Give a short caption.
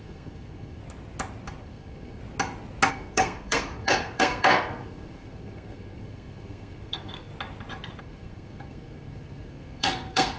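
A hammer tapping keys into the keyways on the snout of a Chevy 350 crankshaft.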